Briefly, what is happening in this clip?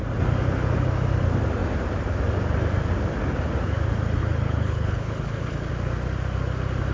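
Motorcycle engine running steadily while riding along an open road, heard from on board with wind and road noise. The engine note shifts a little a few times as the throttle changes.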